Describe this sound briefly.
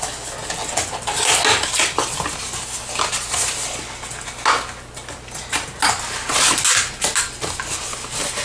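A small cardboard box handled and opened on a tabletop.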